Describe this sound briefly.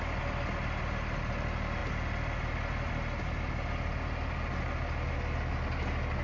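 Bucher Duro truck's diesel engine running through its new stainless-steel exhaust and silencer, idling steadily.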